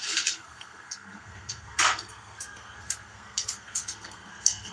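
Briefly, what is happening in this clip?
Kraft-faced R13 fiberglass insulation batts being pressed into wall stud bays and fastened: scattered sharp clicks and crinkling paper facing.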